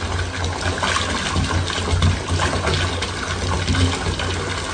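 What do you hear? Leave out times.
Bathtub tap running, water pouring steadily from the spout and splashing into the tub.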